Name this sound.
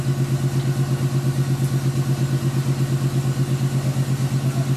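motor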